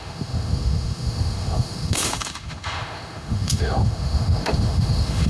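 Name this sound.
shotgun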